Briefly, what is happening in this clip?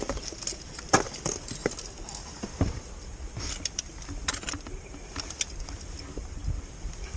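Sharp, irregular knocks and metallic clinks of ice climbing: ice axe picks and crampon points striking waterfall ice, with climbing gear clinking.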